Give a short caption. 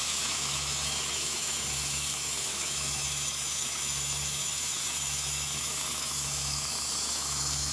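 F.L. Smithe AF automatic clasp envelope machine running at speed: a dense, loud mechanical clatter from its feeding and folding mechanisms, over a steady, regular low pulse.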